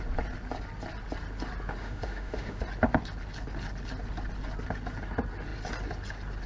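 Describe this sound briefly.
Wooden spoon stirring thick icing in a plastic mixing bowl, knocking and scraping irregularly against the bowl.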